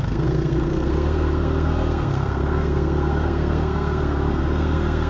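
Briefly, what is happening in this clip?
KTM 500 single-cylinder four-stroke dirt bike engine running under load.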